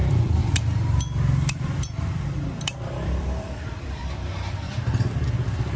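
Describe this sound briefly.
Zippo lighter being handled.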